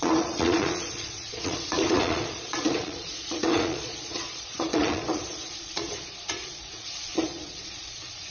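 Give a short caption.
Chopped bottle gourd stir-frying in an aluminium kadai, a metal spoon scraping and knocking against the pan over a steady sizzle.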